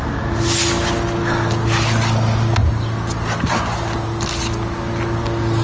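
A steady low hum, with a single sharp knock about three seconds in and a few faint handling sounds of a raw pork loin being held on a wooden cutting board.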